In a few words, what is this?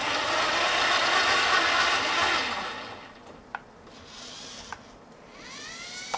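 robot arm motor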